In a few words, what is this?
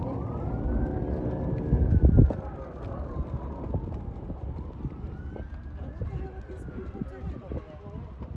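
siren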